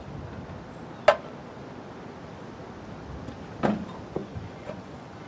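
A sharp metallic click about a second in, then a duller knock near four seconds and two faint clicks: a hand tool tapping and working at the stuck valve of a 5 hp Briggs & Stratton engine that is not running.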